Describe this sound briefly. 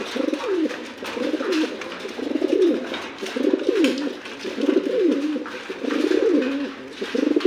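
Domestic pigeon cooing over and over in low repeated phrases.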